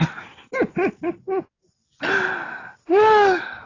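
A person's voice making non-word sounds: a short run of four quick laugh-like syllables, then a breathy sigh, then a long drawn-out vocal sound whose pitch rises and falls.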